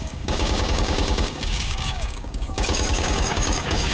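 M1919 Browning .30-caliber belt-fed machine gun firing in long bursts, with short pauses about half a second in and about two and a half seconds in.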